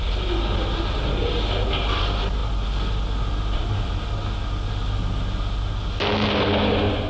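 A single shotgun shot, test-fired from a gun clamped in a booth, cracking out suddenly about six seconds in and dying away over about a second. Before it there is only the steady hum and hiss of the old film soundtrack.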